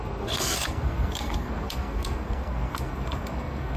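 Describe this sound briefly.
Scattered small clicks and rattles of an LED floodlight being handled and angled on its metal wall bracket, over a steady low rumble, with a few brief rasping bursts in between.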